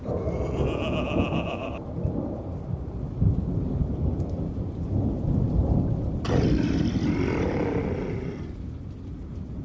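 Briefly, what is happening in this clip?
Thunder rumbling over rain.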